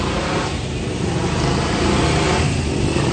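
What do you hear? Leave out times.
Engine rumble of a motor vehicle on a nearby road, picked up by a phone's microphone.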